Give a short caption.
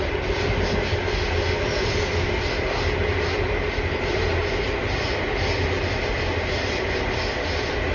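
Running noise of the ETR 252 'Arlecchino' electric trainset heard inside its panoramic lounge car.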